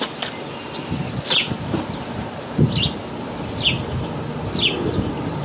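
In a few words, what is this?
bird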